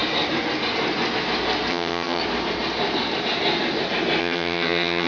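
Lionel O-gauge model of a W&LE USRA Mallet steam locomotive running past on three-rail track: a steady mechanical running noise from its motor and wheels, growing slightly louder toward the end as it comes closer.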